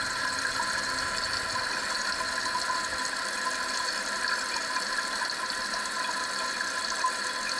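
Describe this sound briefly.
Toilet tank fill valve running as the tank refills after a flush: a steady hiss of water with a faint whistling tone.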